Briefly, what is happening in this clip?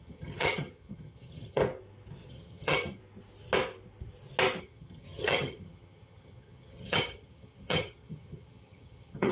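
Wide-bladed kitchen knife chopping fresh ginger on a wooden cutting board.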